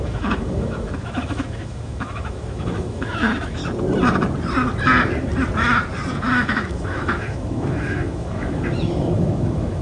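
Birds calling: a rapid series of short, quacking calls, thickest through the middle of the stretch, over a steady low rumble.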